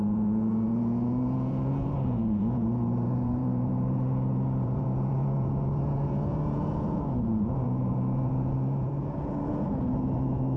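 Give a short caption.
Formula Junior single-seater race car's engine heard from the cockpit at speed, with wind rush over the microphone.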